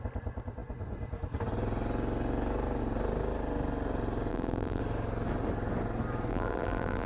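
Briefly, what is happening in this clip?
ATV engine idling with a fast, even pulse.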